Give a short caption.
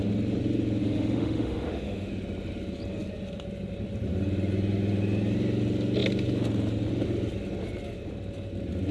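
Large touring motorcycle's engine running at low speed on a rough grass track, pulling steadily with a few light clicks and rattles.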